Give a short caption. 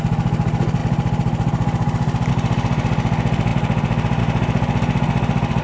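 Engine of a small open off-road vehicle running steadily under way.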